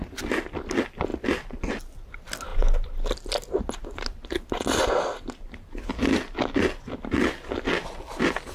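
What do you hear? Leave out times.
Close-miked eating: a slice of bread dipped in tomato-and-egg sauce with stretchy cheese being bitten and chewed, with wet, sticky mouth sounds and crunches.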